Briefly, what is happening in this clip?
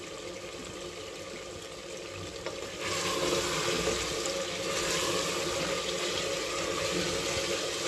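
Mutton pieces frying and sizzling in an aluminium pressure cooker while a wooden spoon stirs them.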